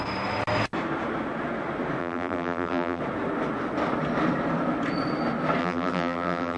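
Basel trams running along street tracks: a steady rumble of wheels on rail with a thin, steady wheel squeal in the second half. The sound drops out for an instant about half a second in, where the recording cuts.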